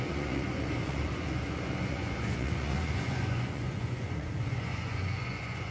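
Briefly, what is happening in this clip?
Small battery-powered nail dryer's fan running continuously, a steady whir with a thin high whine, over a low rumble that swells and eases.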